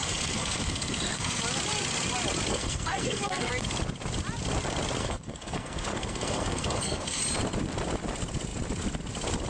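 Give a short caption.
Several go-kart engines running at low speed as the karts pull into the pits and park, with people's voices over them.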